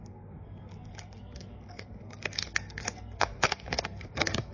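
Thin plastic protective film crackling as it is peeled off a new smartphone, a dense run of sharp crackles starting about two seconds in.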